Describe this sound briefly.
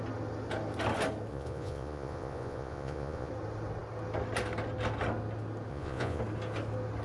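Hydraulic excavator's diesel engine running steadily with a steady whine, and sharp knocks and clanks coming irregularly as the machine works.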